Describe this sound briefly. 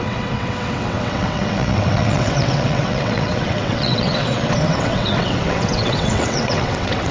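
Footsteps of many marathon runners on a paved road littered with plastic drink cups, a steady run of footfalls.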